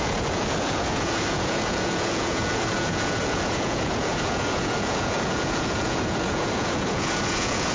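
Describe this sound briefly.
Scooter riding at a steady cruise: the small engine runs with a steady whine that drifts slightly in pitch, under a constant rush of wind noise.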